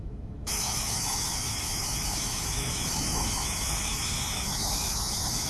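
Aerosol can of mass airflow sensor cleaner spraying in one long steady hiss that starts suddenly about half a second in, cleaning the sensor elements inside the mass airflow sensor housing.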